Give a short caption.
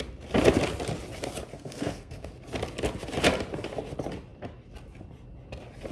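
Irregular rustling and handling noises as things are moved about at a desk, with a few louder knocks.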